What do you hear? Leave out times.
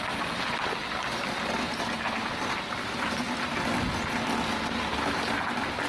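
A metal cart, a pram chassis carrying a metal tub, rattling and clattering as it is wheeled over rough asphalt.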